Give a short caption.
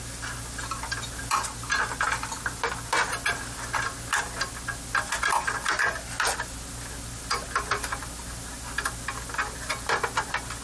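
Irregular small metallic clicks and taps of fingers and a nut working on a screw inside a metal amplifier chassis, as a nut is fiddled into place. A steady low hum runs underneath.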